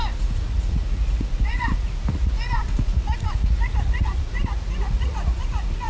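Horse's hooves thudding on grass turf at a canter, a run of dull irregular beats, with faint voices over them.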